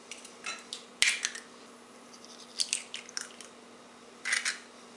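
Eggshells cracking by hand over a china plate. A sharp crack comes about a second in, then smaller crackles of shell being broken and pulled apart twice more.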